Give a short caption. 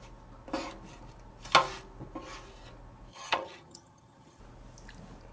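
Wooden ladle stirring and scooping chicken broth in a large pot, with about six sharp knocks of the ladle against the pot and liquid sloshing.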